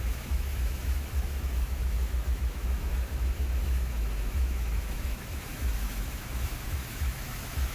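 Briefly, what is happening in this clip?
Cabin noise of a Jeep Wrangler driving slowly along a flooded dirt track: a heavy, uneven low rumble from the vehicle and rough ground.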